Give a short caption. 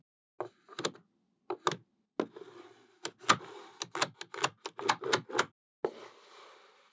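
Small magnetic balls snapping together with sharp clicks, in quick irregular clusters, with the balls rubbing and scraping against each other between clicks.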